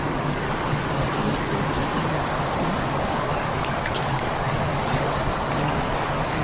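Flowing river water, a steady even rush.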